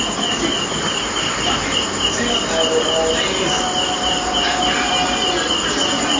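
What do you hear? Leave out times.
Insect chirping, cricket-like: a steady high trill in a fast, even pulse that never stops.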